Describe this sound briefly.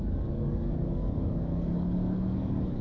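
Interior sound of a 2004 Bentley Arnage T's twin-turbo 6.75-litre V8 pulling the car along.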